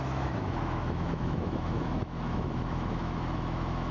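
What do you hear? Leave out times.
John Deere 4.5-litre diesel engine of a towable air compressor starting up.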